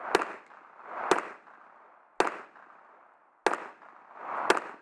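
Five pistol shots fired at a steady pace, about one a second, each trailing off in an echo.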